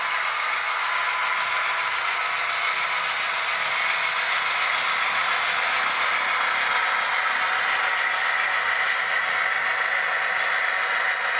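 HO scale model Canadian Pacific diesel locomotive and grain hopper cars running past close by: a steady engine-like running sound with light clatter of wheels on the track.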